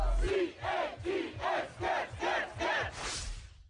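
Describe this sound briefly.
Channel intro sting.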